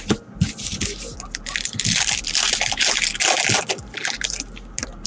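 Trading card pack wrapper being torn open and crinkled by hand: an irregular run of crackling rustles, loudest in the middle.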